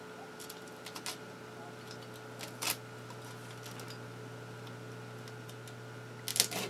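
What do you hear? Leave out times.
Hobby knife cutting paper-faced foamboard: scattered light clicks and scratches.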